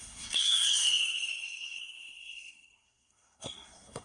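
Whistling firework going off from a hand-held bundle. It starts suddenly with a sharp crack, then gives a loud, high whistle that falls slightly in pitch and fades over about two seconds. A couple of short clicks come near the end.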